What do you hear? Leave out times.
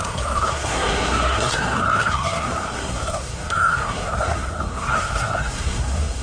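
Repeated short, wavering, whine-like calls from an animal in the background, with a few light clicks.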